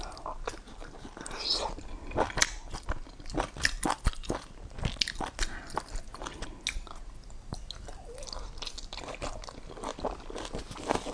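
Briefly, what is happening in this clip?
A person biting into and chewing soft steamed buns up close: a continuous run of mouth clicks and smacks while she chews.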